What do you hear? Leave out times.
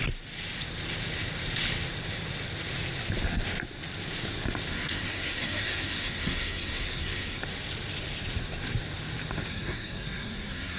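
Side-by-side off-road vehicle driving on a dirt track, its engine running with a steady low hum under wind and ride noise.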